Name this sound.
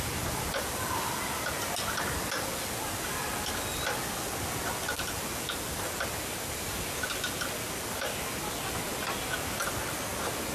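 ratchet wrench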